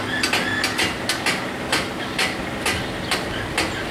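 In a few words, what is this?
crossing bell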